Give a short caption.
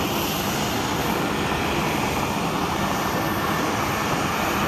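An Airbus A320-216 airliner's CFM56 jet engines heard during touchdown and the landing roll.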